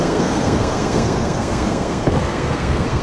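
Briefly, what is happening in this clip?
Whitewater rushing and splashing close around a kayak running a rapid, heard from a helmet camera with wind buffeting the microphone.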